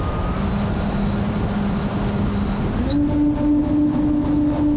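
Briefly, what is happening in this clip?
Radio-controlled model airplane's motor and propeller heard from a camera mounted on the plane: a steady hum over wind rushing across the microphone.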